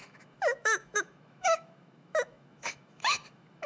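A girl sobbing: about nine short, broken whimpers and catching breaths, each voiced sob sliding up or down in pitch.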